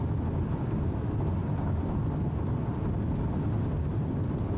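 Car driving on the highway, heard from inside the cabin: a steady low rumble of road, engine and wind noise.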